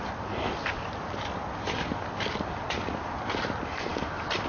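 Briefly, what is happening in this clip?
Footsteps walking outdoors.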